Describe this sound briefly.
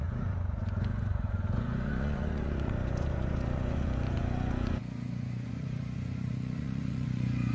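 TVS Ronin's 225 cc single-cylinder engine running steadily. After a cut.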